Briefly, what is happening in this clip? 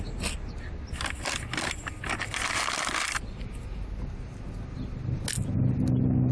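Paper crinkling and rustling in quick handfuls as crumpled white paper and a brown paper bag are handled on the pavement.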